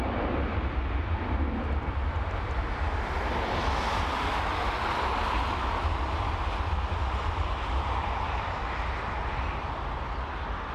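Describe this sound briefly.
Airbus A320-214's twin CFM56-5B turbofan engines running at takeoff power as the airliner rolls down the runway and away.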